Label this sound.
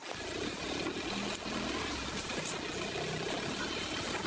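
lion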